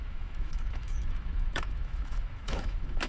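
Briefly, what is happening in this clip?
Keys jangling and a lock clicking several times as the camper's back door is unlocked and pulled open, over a steady low rumble.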